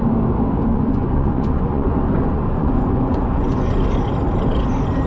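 Road and tyre noise inside the cabin of a Rimac Nevera electric hypercar prototype on the move: a steady low rumble with a few sharp ticks.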